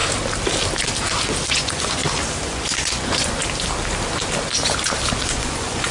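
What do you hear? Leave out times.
Pekingese puppy licking Churu paste from a squeeze tube: a quick, irregular run of wet lapping and smacking clicks.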